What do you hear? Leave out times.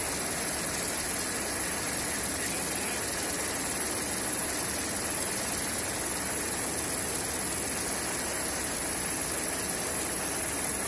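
Steady running noise of a low-flying rotorcraft's propellers and motors, with a constant high whine over it.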